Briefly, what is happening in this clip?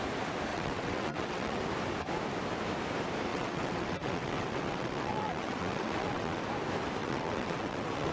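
Whitewater rapids rushing in a loud, steady, even roar.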